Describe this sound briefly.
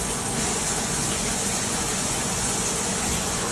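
Shower head spraying steadily onto a person's head and body and splashing in a tiled shower.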